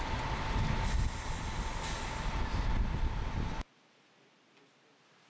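Loud outdoor city traffic noise: a rumbling wash of road noise with a steady high whine through it, cut off abruptly about three and a half seconds in.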